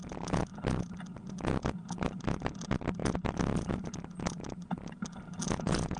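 Wind rumbling on the microphone of a camera riding along on a moving bicycle, with frequent rattles and knocks as the bicycle rolls over a rough dirt path and bumps across railway tracks.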